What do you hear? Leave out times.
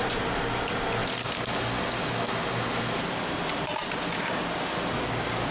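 Scallop shells and raw prawns being set out on a stainless steel tiered serving tray.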